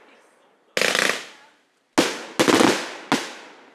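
Aerial fireworks going off: a burst of rapid crackling about a second in, then three sharp bangs in quick succession with dense crackling between them, each fading away after the blast.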